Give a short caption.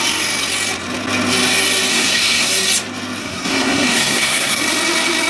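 Power tools working a spalted silver birch log.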